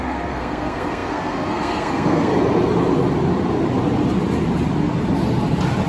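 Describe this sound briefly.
Cologne KVB light-rail train arriving in an underground station, its wheels rumbling on the rails.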